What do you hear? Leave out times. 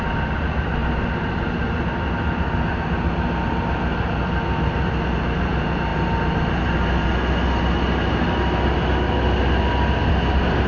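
Diesel locomotive pulling a passenger train slowly out of the station past the listener.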